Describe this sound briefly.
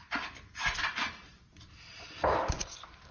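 Small clicks and rattles of oxygen-sensor wiring and its plastic connector being handled and routed under a car.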